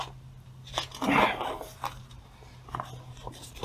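Light rustling and a few soft clicks as a black Torklift SafeStep flexible safety panel is handled and folded over an aluminium RV step, with a brief louder rustle about one and a half seconds in. A faint steady low hum runs underneath.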